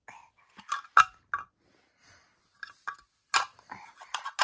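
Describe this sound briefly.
Hard toy pieces being handled and knocked together.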